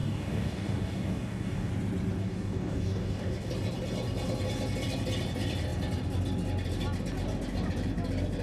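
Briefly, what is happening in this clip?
Classic Chevrolet Caprice engine idling steadily as the car creeps past at walking pace, a low, even rumble.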